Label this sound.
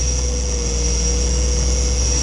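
jet ski engine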